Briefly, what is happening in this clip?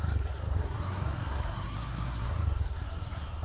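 Motorcycle engine running steadily at low revs as the bike rolls slowly along, heard from the rider's own bike as a continuous low rumble.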